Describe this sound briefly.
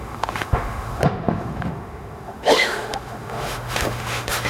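Aerial fireworks going off.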